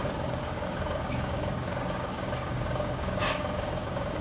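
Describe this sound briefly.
Sawmill machinery running steadily: a low engine hum under a constant whine.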